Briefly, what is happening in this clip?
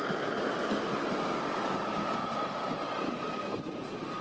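Arriva Trains Wales Class 150 Sprinter diesel multiple unit, with a Class 153 car behind, running slowly past close by: diesel engine and wheel-on-rail noise with high whining tones that slide in pitch.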